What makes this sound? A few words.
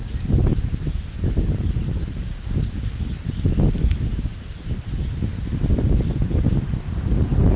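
birds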